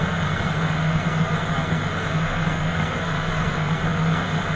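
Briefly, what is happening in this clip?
Cockpit noise of an ATR 72-600 turboprop airliner in flight: a steady low drone from its twin Pratt & Whitney PW127 turboprop engines and propellers, with a constant rush of air over the airframe.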